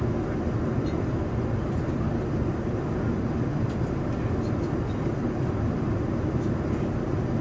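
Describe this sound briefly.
Steady cabin noise of a Boeing 787 Dreamliner in cruise flight: an even, deep rushing that holds level throughout.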